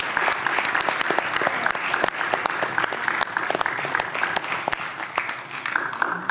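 Crowd applauding, dense clapping that thins out and starts to die away near the end.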